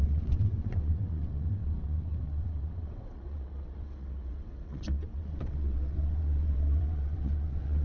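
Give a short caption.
Car engine and road rumble heard from inside the cabin while driving.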